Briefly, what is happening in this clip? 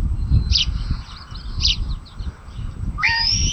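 Bald eagle calls: a series of short, high chirps.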